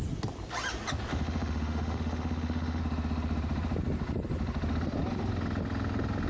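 Quad bike engine running at a steady idle, settling into an even, unchanging tone about a second in after a few clicks.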